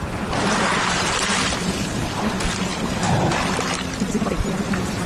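Running water: a steady wash that swells louder about half a second in and again around two and a half seconds in.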